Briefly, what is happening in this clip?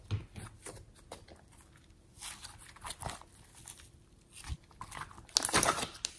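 Glitter slime being pulled out of a jar and stretched and squeezed by hand, making irregular sticky crackles and pops.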